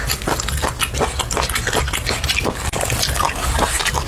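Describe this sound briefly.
Close-up chewing and biting on chicken feet.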